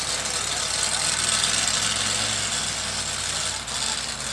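Supercharged pulling-truck engine idling steadily after its pass, a low, even engine note with no revving.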